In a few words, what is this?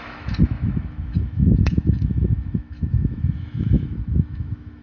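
revolver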